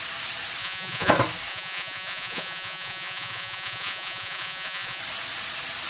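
Julienned burdock root frying in oil in a pan, stirred with a wooden spoon: a steady sizzle, with one short louder sound about half a second in.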